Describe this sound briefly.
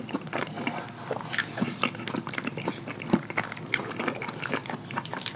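Close-miked wet chewing, lip-smacking and slurping of saucy fettuccine in a creamy rosé sauce, full of small sticky mouth clicks.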